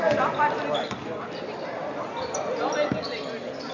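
A basketball bouncing a few times on a gym floor, with indistinct voices around the court.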